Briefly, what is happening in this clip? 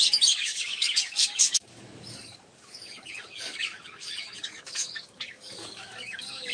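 Flock of caged budgerigars chattering and chirping densely.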